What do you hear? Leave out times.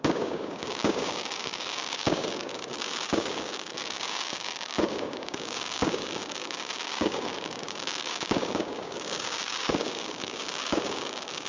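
Pyrotechnic fireworks display.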